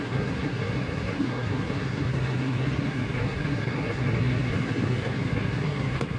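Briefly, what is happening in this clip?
Motorcycle engine running steadily at idle while the bike is ridden slowly.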